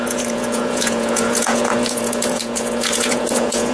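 Fingernails picking at and peeling a thin clear plastic seal off the seam of a small plastic capsule figure: a run of faint small clicks and crinkles, coming thicker near the end.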